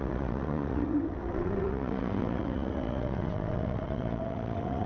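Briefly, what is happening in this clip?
Cabin sound of a 2000 New Flyer D60LF articulated diesel bus riding along: steady engine and road rumble.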